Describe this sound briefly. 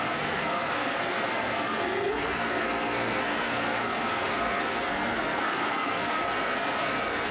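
Mark VII ChoiceWash XT rollover car wash machine running: a loud, even rush of machinery with a steady high whine over it.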